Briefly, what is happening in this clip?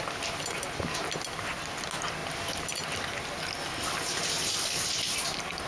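Ragdoll cat crunching dry kibble from a stainless steel bowl.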